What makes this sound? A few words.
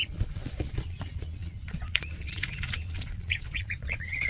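duckling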